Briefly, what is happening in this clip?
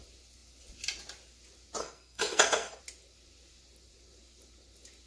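A cooking utensil knocking and scraping against the Instant Pot's inner pot while onions and shallots are stirred.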